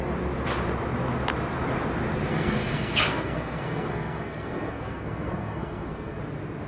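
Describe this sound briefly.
Formation of military aircraft flying overhead.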